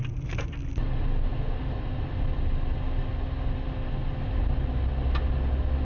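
Car engine and road noise heard from inside the cabin: a steady hum over a low rumble, which grows stronger about two-thirds of the way through. The sound changes abruptly about a second in, and a single sharp click comes near the end.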